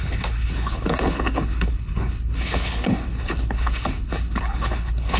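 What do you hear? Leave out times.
Rubber weather-strip seal being pressed back onto the lip of a plastic BMW E46 windshield cowl trim piece by hand: scattered sharp clicks and taps with rubbing and scraping, over a steady low hum.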